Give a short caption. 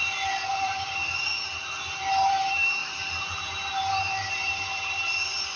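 Handheld hot air brush (hair dryer brush) running steadily.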